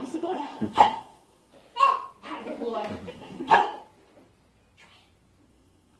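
Children's karate kiai yells: short, sharp shouts of "hey" about a second in, again at two seconds and just before four seconds, over some child chatter.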